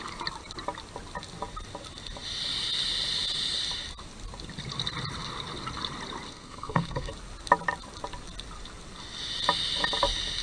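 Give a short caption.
Scuba diver breathing through a regulator underwater.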